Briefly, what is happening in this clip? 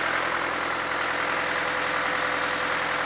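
An engine idling steadily, with a few sharp metallic clicks.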